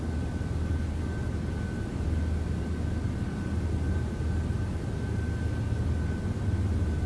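Steady low hum and rumble, with a faint constant high-pitched tone above it, unchanging throughout.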